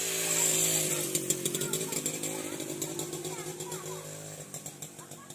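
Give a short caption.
A small-engine motor vehicle passing by.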